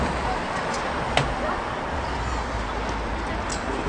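Freestyle scooter riding at low level over a steady low rumble, with a single sharp clack about one and a half seconds in.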